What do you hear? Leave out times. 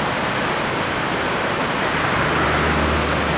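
Steady wash of small surf from a typhoon swell breaking on a sandy beach. The noise swells and eases, with two abrupt dips.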